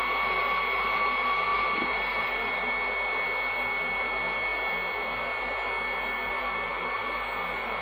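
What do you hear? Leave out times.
Hot air rework gun blowing steadily on a circuit board to melt solder: a faint, even rushing hiss with a constant high whine from its fan.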